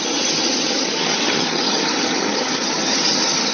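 Steady, even rushing hiss with no breaks or distinct events.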